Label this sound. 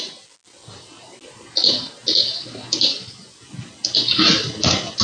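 computer mouse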